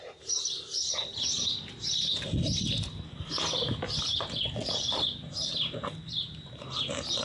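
A large dog eating bread from a plastic bowl: wet chewing and lapping clicks as its muzzle works in the bowl, with a dull bump about two and a half seconds in. A string of high chirps runs about twice a second throughout.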